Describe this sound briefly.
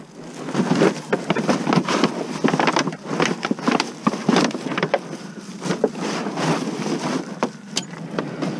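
Clear plastic bags stuffed with empty plastic jugs and bottles being shoved and packed into a car, crinkling and crackling with many sharp plastic clicks.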